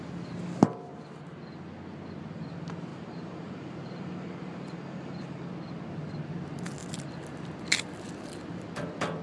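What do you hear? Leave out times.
Steady low hum of outdoor background noise.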